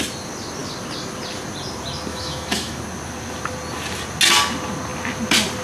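Open-field evening ambience: a steady high insect drone, with a run of short falling chirps in the first few seconds. A few sharp clicks cut in, the loudest about four and a half seconds in and another about a second later.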